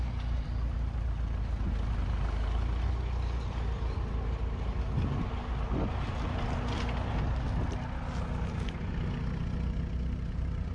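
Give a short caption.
1944 Fordson Model N's 4.4-litre four-cylinder engine running steadily under load, pulling a two-furrow trailed plough.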